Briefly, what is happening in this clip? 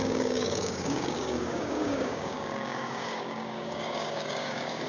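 Stock Car race car's 550 hp V8 engine revving.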